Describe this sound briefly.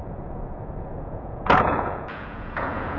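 Three shots from an FX Dreamline Pup .22 PCP air rifle set to its low 15 foot-pound power.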